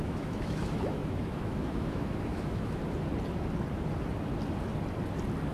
waters, as living structures, are in constant change. this is monstrous drone of dam